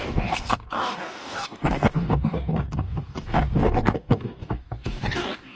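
A car seat being wrenched out of an old Mustang: a rapid run of clunks, knocks and scraping of the metal seat frame against its track and the car's interior. The seat has rotted loose from its track.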